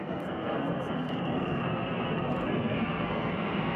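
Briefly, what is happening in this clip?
Military jet aircraft flying over in formation: a continuous jet roar.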